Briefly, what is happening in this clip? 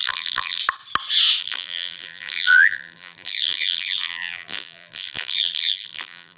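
Rose-ringed parakeets (Indian ringnecks) calling: repeated harsh, high screeches and chattering with sharp clicks, broken by a few short rising whistles.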